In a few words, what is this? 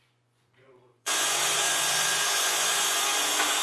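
wooden boards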